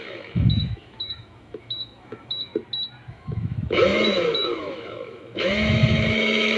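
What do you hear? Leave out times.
Small motor of a mini foldable washing machine turning the impeller in its empty tub.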